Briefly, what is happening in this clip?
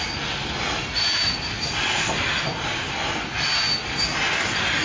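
Slow-moving steam locomotives, among them Bulleid West Country class Pacific 34007 Wadebridge, squealing and rubbing as they roll.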